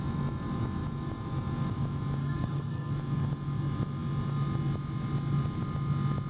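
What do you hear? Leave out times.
Boeing 777 jet engines heard from inside the passenger cabin as the airliner moves along the runway: a steady low rumble with a constant engine whine over it.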